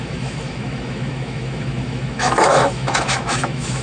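A brief crinkle of thin plastic wrapping about two and a half seconds in, followed by a few small crackles, as a toy figure is pulled out of its plastic bag, over a faint steady room hum.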